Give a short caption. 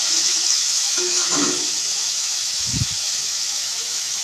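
Onion and tomato masala sizzling steadily in hot oil in a kadai while a spatula stirs it, frying down until the oil separates. A couple of dull knocks from the spatula.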